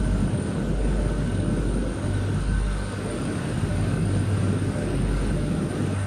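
Steady machinery noise on an aircraft flight line: a constant high thin whine and a low hum under a rough rushing noise that eases about five and a half seconds in.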